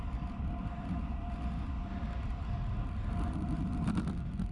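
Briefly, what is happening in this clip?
Wind rushing over a handlebar-mounted GoPro and tyre roar from a road bike on Roval Rapide CLX 50 carbon wheels ridden at about 36 km/h on asphalt. The rushing is steady, with a constant faint hum and scattered clicks.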